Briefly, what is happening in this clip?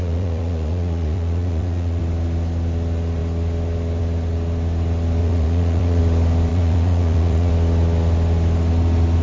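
Boeing 787-8 jet engines at taxi power: a steady low drone with held whining tones.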